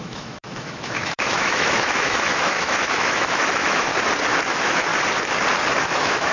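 Audience applauding. Steady clapping fills the hall from about one and a half seconds in, after two brief dropouts, and starts to die down near the end.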